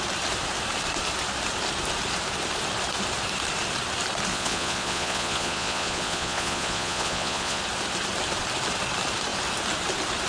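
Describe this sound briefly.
Steady rain falling, with single drops ticking sharply on a close surface now and then.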